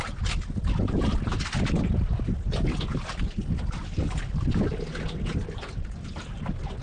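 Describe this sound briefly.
Wind buffeting the microphone and water lapping against an outrigger boat's hull, as an uneven low rumble with scattered light knocks.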